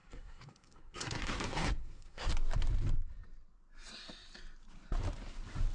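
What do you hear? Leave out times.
A bicycle being loaded into a car boot and laid on a tarpaulin: rustling and crinkling of the sheet and scraping, with heavy knocks as the bike goes down.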